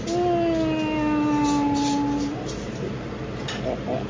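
A drawn-out wordless hum or "ooh" from a person's voice, held for about two seconds and sinking slightly in pitch, with a few faint clinks of a spoon in a ceramic bowl.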